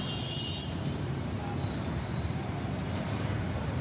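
Steady street traffic at a busy intersection: engines of jeepneys, motorcycles, vans and buses running together in a continuous hum.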